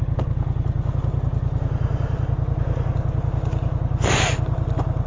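A steady low engine rumble, like a motor idling. About four seconds in, a brief splash as feet wade through broken pond ice.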